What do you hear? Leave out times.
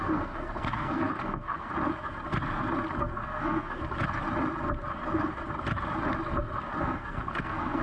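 Siemens dishwasher mid wash cycle, heard from inside the tub: a steady rush of water jets spraying and splashing over the dishes and the camera housing.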